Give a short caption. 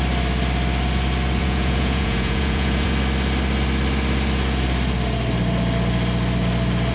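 Yanmar marine diesel engine of a sailboat running steadily at about 2,000 rpm under test.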